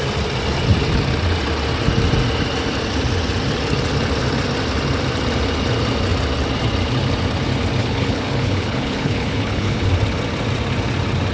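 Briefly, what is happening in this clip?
BMW TwinPower Turbo engine idling steadily, heard up close in the open engine bay.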